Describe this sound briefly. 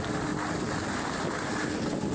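Wind rushing and buffeting over a phone microphone, a loud steady noise.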